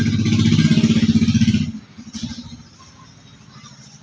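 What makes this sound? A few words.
engine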